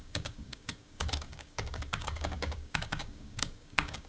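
Typing on a computer keyboard: an irregular run of quiet keystroke clicks as a password is entered.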